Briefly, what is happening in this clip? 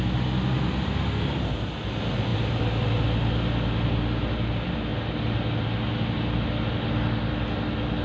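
Scania L94UB city bus heard from inside the cabin while driving, its rear-mounted diesel engine pulling under load with a constant hiss as it accelerates. The uploader guesses the hiss is a vacuum leak, a turbo leak or a fault in the air brakes.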